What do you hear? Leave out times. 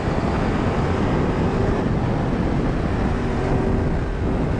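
Triumph Tiger 1200 Rally's three-cylinder engine running at speed on a gravel track, around 120 km/h, under a steady heavy rush of wind noise on the rider's microphone.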